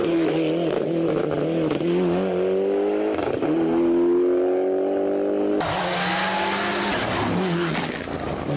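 Mitsubishi Lancer Evolution rally car engine driven hard at high revs: the note climbs in pitch, drops at each gearchange and climbs again. The sound jumps abruptly a couple of times between separate passes of the car.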